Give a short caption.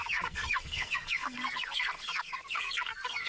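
A flock of seven-week-old meat chickens calling all at once: a constant overlapping chatter of many short, high, falling peeps.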